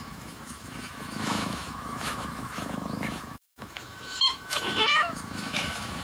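Kitten mewing twice about four and a half seconds in: a short high squeak, then a longer mew, over a faint background.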